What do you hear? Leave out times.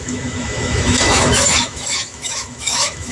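A utensil stirring and scraping around a cast-iron skillet in irregular bursts of strokes, working beef broth into a flour roux for brown gravy, with a little sizzle from the hot pan.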